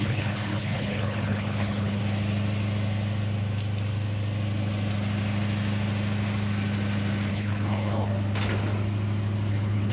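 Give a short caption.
1962 Mercury Monterey's 352 FE V8 idling steadily, with a few light clicks over it.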